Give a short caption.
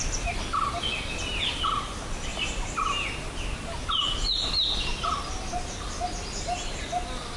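Several birds calling at once.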